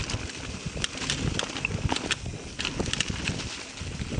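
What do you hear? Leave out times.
Mountain bike riding on a dirt singletrack covered in dry leaves: wind on the microphone, tyres rolling over dirt and leaves, and frequent sharp clicks and rattles of the bike over the trail.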